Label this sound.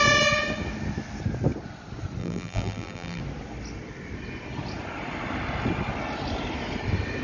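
fire engine siren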